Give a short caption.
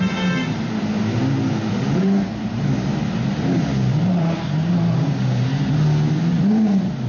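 Lamborghini Aventador SVJ's V12 engine revved repeatedly in quick blips, its note climbing and falling again and again.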